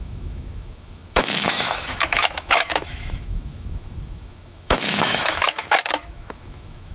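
Two shots from a bolt-action precision rifle with a heavy Palma barrel, about three and a half seconds apart, each a sharp crack followed by about a second of quick clicking and clatter as the bolt is worked. A third shot cracks right at the end.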